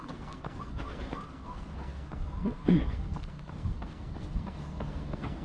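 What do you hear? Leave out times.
A runner's footsteps while jogging, with short steps heard over a low rumble on the microphone.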